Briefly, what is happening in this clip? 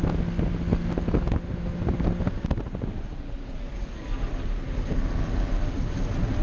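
Small kei-car engine heard from inside the cabin under racing load.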